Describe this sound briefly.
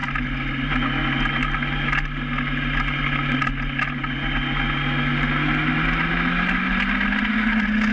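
Honda Hornet motorcycle's inline-four engine under way.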